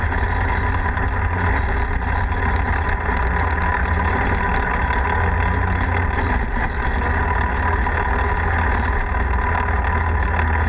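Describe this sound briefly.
Polaris RZR side-by-side's engine running steadily as it drives along a dirt road, a constant heavy drone with no change in speed.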